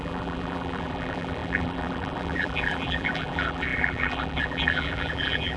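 Steady road and engine noise inside a vehicle cab at highway speed, with a low steady hum. From about two and a half seconds in, a voice talks over it that sounds thin, with no low end.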